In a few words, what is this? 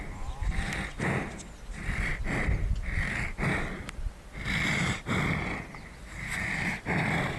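water buffalo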